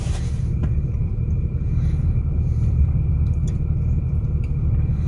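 Steady low rumble inside a car's cabin, with a faint steady high whine and a few faint clicks.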